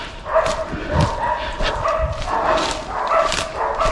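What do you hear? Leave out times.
Hunting hounds barking and baying over and over, call after call with hardly a break, mixed with footsteps crunching and brushing through dry leaf litter.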